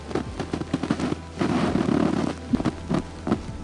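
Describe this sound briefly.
Hands working on the dishwasher's circulation pump: scattered light clicks and ticks of parts and tools being handled.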